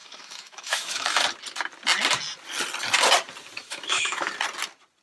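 Inflated chrome latex modelling balloons rubbing and squeaking against each other as a braided balloon tail is handled and turned, in irregular scratchy rubs that stop abruptly near the end.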